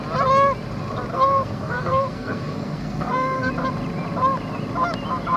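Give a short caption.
A flock of geese honking in flight.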